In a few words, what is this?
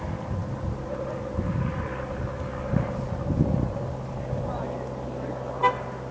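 outdoor ambience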